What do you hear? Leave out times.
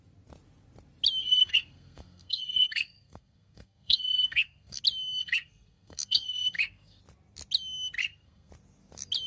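Caged ashy tailorbird singing.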